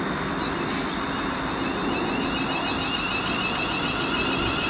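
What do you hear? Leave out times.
Train approaching.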